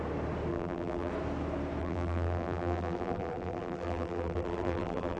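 Yakatabune houseboat's engine running steadily on board: a constant low hum with a few steady higher tones over it.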